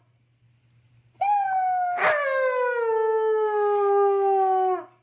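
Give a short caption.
Young wolfdog (wolf–dog hybrid) howling.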